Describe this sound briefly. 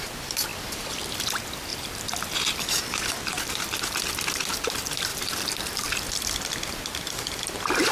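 Katadyn hand-pump water filter being pumped, filtered water trickling into a metal pot, with many small clicks.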